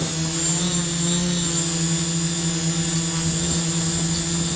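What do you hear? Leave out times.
Quadcopter drone's electric motors and propellers humming steadily, heard up close on board, with a constant high whine and small shifts in pitch.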